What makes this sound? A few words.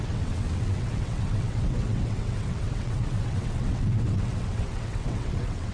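rain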